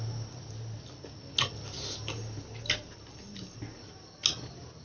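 Close-miked eating of rice and boiled pork by hand: quiet chewing with three sharp mouth smacks, about a second and a half apart.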